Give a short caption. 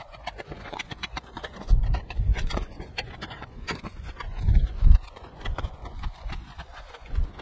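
Hand nibbler cutting along the edge of a metal wheel arch repair panel.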